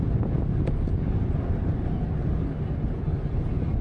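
Wind buffeting the microphone of a camera riding on a moving e-bike: a steady, loud low rumble.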